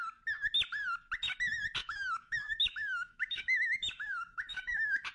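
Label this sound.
cockatiel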